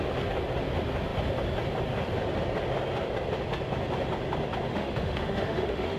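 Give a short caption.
Freight train cars (tank cars, covered hoppers and boxcars) rolling past, a steady rumble of steel wheels on rail.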